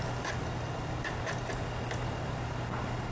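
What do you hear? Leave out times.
iBook G3's slot CD-ROM drive clicking and scraping as it reads the Mac OS X install disc, a drive that sounds terrible to its owner.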